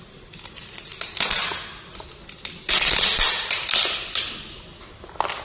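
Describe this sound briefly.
Plastic crinkling and rustling as a thin plastic bag and a packet of wet wipes are handled.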